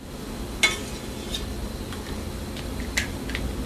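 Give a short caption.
Scattered clicks and clinks of a utensil against a jar of solid coconut oil and a cast iron skillet as the oil is scooped into the pan, one or two knocks ringing briefly.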